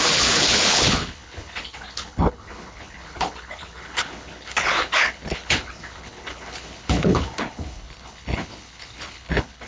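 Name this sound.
running water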